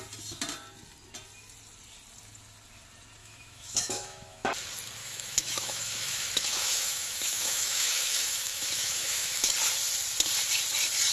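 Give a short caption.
Malabar spinach stems and vegetables sizzling in a hot iron kadai while a flat spatula stirs and scrapes them, with many small scraping clicks over the hiss.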